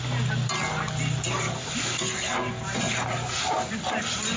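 A metal spatula stirring a simmering potato curry in a metal pot, scraping through the gravy and knocking sharply against the pot several times, over the sizzle of the bubbling gravy.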